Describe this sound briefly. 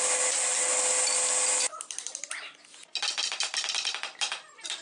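Hammer tapping on a wooden frame in rapid strokes.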